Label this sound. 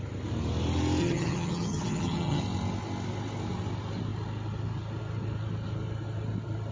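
motor scooter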